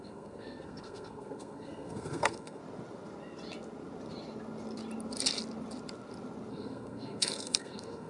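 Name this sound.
birds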